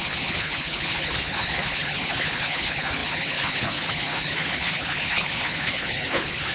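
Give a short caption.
Band sawmill machinery running steadily.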